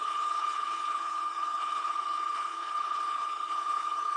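Bosch GBH187-LI cordless rotary hammer in drill-only mode at low speed, boring through 4 mm steel U-channel under heavy feed pressure, with a steady high whine that does not bog down.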